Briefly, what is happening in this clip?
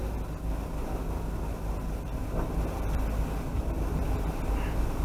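Car engine and road rumble heard from inside the cabin as the car pulls away from a standstill and slowly gathers speed.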